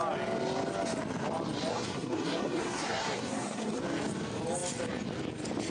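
Two drift cars' engines revving hard in a tandem run, the pitch climbing and dropping over and over.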